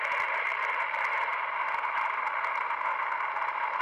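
Loud, steady static hiss, like an untuned radio, holding level without a break.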